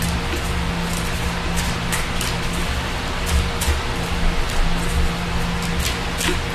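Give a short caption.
A tarot deck shuffled by hand.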